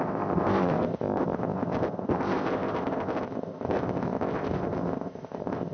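Wind buffeting the microphone on a moving boat: a loud, rough rushing that swells and dips unevenly.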